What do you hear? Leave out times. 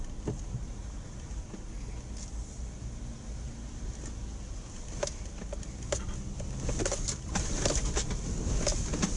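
Off-road vehicle driving slowly along a sandy dirt track, its engine running steadily with tyre and road noise, heard from inside the cabin.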